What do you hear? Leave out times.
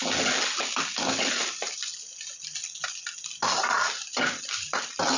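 Fried rice stir-frying in a wide metal pan: a metal spatula scraping and tossing the rice in irregular strokes over a steady sizzle.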